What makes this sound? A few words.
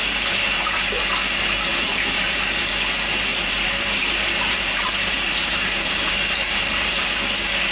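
water tap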